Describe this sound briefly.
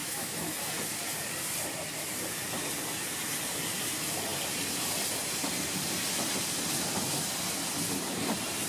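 Bulleid West Country class steam locomotive No. 34007 passing with a train of goods wagons: steady steam hiss and running noise.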